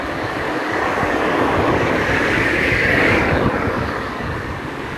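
Outdoor wind buffeting the microphone, with a broad rushing sound that swells to a peak about three seconds in and then fades.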